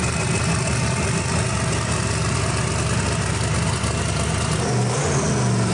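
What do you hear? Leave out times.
Twin-turbo Ford Windsor stroker V8 running shortly after being fired up, the first run on its newly installed power distribution modules.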